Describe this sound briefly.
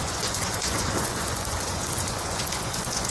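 Meat sizzling on a wire grill over hot charcoal: a steady hiss with sharp pops and crackles now and then.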